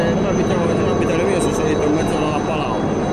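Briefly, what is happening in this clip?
Firefighting helicopter flying nearby: a steady, loud rotor and engine noise with no letup.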